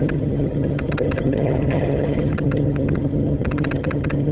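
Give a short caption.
Small outboard motor running steadily at low speed, a constant drone with a rough hiss over it.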